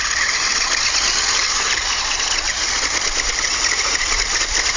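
Electric motor and gears of a Mirana Duster 4x4 RC rock crawler whirring steadily as it climbs a steep dirt slope under load.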